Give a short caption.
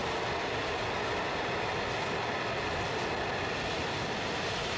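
Diesel-hauled freight train of butane tank wagons passing close by.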